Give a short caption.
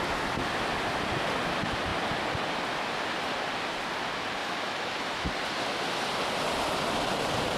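Surf breaking on a sandy beach.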